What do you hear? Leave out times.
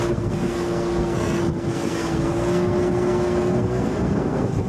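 Small fishing boat's outboard motor running at a steady cruising speed, a steady engine tone, with wind buffeting the microphone.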